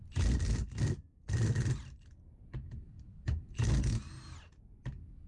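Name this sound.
impact wrench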